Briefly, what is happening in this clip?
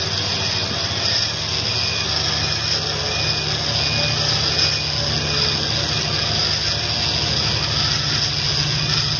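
Small battery-powered walking robot kit's gear motor and leg mechanism running continuously as it walks.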